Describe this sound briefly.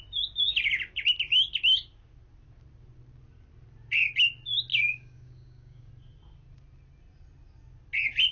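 Orange-headed thrush singing loudly.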